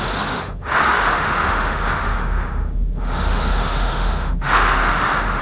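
Breathing heard over a phone voicemail: a faint steady hiss of static for about a second, then three long, slow breaths into the line.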